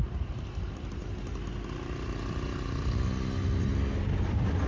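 Street traffic: a motor vehicle's engine running over a low rumble, its pitch rising gently from about two seconds in and loudest near the end.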